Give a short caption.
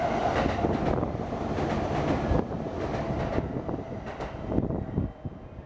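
A Sotetsu electric train passing through the station without stopping.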